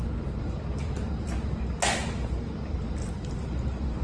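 Handling food at a seafood meal: one sharp click or crack about two seconds in, and a few faint small clicks of crab shell and tableware, over a steady low hum.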